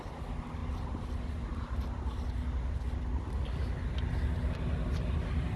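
Semi-truck diesel engine idling with a steady low rumble, with a few light footsteps on pavement.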